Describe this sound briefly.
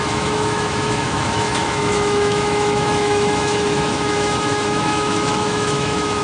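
Tractor-driven sunflower-seed threshing machine running, a steady mechanical whine over a dense hiss as hand-fed sunflower heads go through the drum.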